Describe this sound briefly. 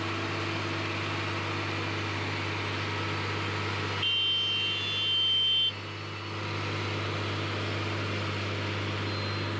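Wheeled asphalt paver's engine running steadily with a constant low hum, as the machine spreads asphalt mix.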